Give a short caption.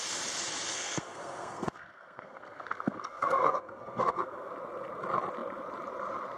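Rushing water of a forest waterfall and stream cascading over rocks, a steady rush.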